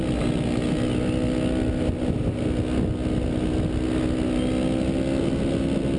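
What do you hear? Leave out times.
A small dirt bike's single-cylinder engine heard from the rider's helmet, running hard at steady revs along the road.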